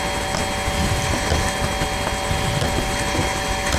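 Stylus scoring cardstock along the grooves of a scoring board: about four faint clicks and taps, roughly a second apart, as the stylus is set into the grooves and drawn down them, over a steady electrical hum.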